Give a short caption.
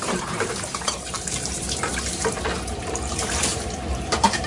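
Tap water running into a sink and a basin of soapy water while dishes are scrubbed and handled, with small knocks and clinks of crockery.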